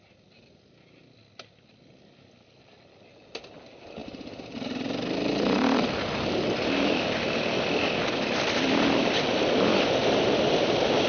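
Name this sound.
motorcycle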